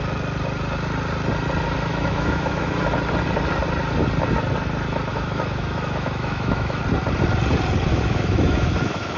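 Small 110cc single-cylinder four-stroke kids' quad engine running under way, pulling an adult across rough grass, with irregular knocks and rattles from about a second in as the rig bounces over the bumps. The engine eases off briefly near the end.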